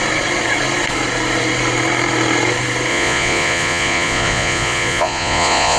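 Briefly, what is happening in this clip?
ATV engines running as quads ride through a shallow river.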